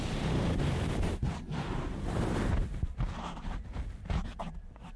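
Foam windscreen being twisted onto a Deity S-Mic 3 shotgun microphone, heard through that same microphone: close rubbing and rustling handling noise with low rumbles and a couple of knocks, easing off in the second half.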